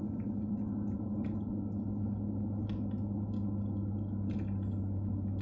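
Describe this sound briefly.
In-cabin drone of a BMW M2 Competition's twin-turbo straight-six cruising at a steady speed: a low, unbroken hum over tyre and road noise, with scattered light ticks and knocks.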